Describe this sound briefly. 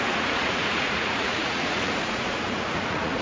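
Ocean surf: waves breaking and washing up a sandy beach in a steady rushing noise that swells and eases with each wave, with a few quieter spells between.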